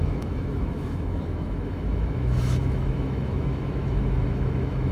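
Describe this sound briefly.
Inside a Honda car's cabin while driving: a steady low rumble with a faint whine that fades in and out in long stretches.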